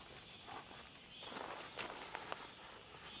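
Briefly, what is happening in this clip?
Steady, high-pitched chorus of summer insects, with scattered rustles and clicks from tent fabric and gear being handled and steps on leaf litter.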